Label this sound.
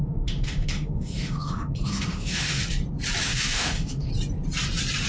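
aluminium foil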